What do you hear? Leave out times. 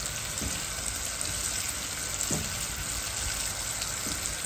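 Food sizzling as it fries in oil in a non-stick wok: a tomato masala.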